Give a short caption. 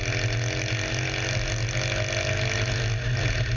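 Citroën 2CV cross car's air-cooled flat-twin engine, heard from inside the cockpit while driving hard, revving up and dropping back several times over a steady low rumble.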